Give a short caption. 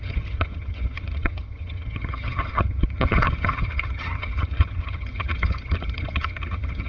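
Mountain bike riding fast down a rough, wet trail, picked up by a GoPro: a steady low wind rumble on the microphone, with tyres running over dirt and stones and frequent knocks and rattles from the bike over the bumps.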